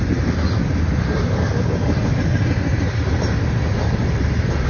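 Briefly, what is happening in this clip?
Loaded ballast hopper cars of a CSX freight train rolling steadily past: a constant low rumble of wheels on the rails, with occasional sharp clicks.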